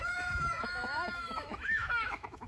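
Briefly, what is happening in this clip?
Rooster giving a few short clucks.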